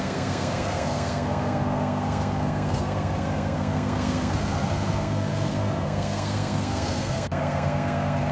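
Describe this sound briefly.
Lippel PDU 260 D brush chipper's diesel engine running steadily under load while leafy branches are fed into its cutting system and shredded.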